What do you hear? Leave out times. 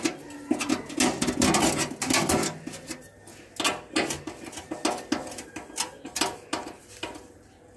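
Pigeons cooing in a steady, pulsing run.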